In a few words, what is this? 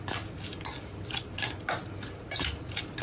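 spoon and bowl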